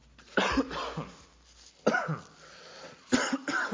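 A man coughing several times into a tissue, in separate loud coughs spread over the few seconds.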